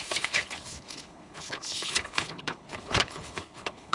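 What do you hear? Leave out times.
A paper instruction leaflet being handled and unfolded.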